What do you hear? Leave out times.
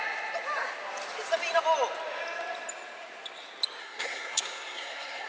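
Athletic shoes squeaking in short, arching chirps on a wooden gym floor, with a few sharp knocks, amid voices echoing in a large hall.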